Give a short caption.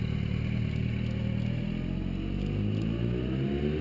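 Yamaha YZF-R1's inline-four engine idling.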